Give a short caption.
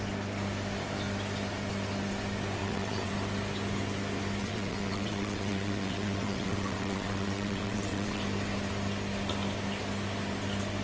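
Steady low hum of reef aquarium pumps and equipment running, under an even hiss of circulating water.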